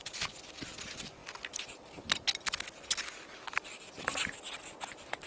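Shovel blade stabbing into lawn soil and scooping out dirt: faint scattered crunches and scrapes, in small clusters about a half, two and a half and four and a half seconds in.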